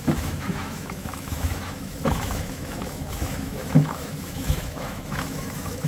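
Scattered light knocks and clicks over a steady background hiss, with a sharper knock about four seconds in.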